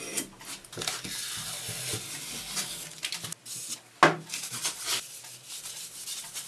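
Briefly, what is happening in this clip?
Steel parts of a homemade small-wheel belt grinder attachment being handled and fitted together by hand: scattered clinks and sharp knocks, with stretches of metal scraping and sliding against metal.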